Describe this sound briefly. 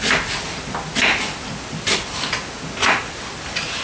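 Kitchen knife chopping a courgette into chunks on a wooden chopping board.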